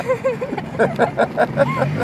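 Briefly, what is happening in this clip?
A woman and a man laughing in quick repeated bursts over the steady hum of an old Peugeot saloon's engine, heard from inside the moving car.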